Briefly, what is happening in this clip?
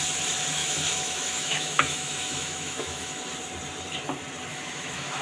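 Finely chopped onions, green chillies and spices frying in mustard oil in a pan, with a steady sizzle while a spatula stirs and scrapes them.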